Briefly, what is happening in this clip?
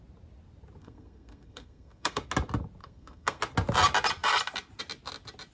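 Hands handling and turning a glossy cardboard gift box, fingers rubbing and scratching across its surface with scattered light taps.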